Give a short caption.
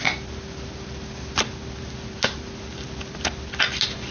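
Slime being worked out of its thin plastic heart-shaped container and pulled apart.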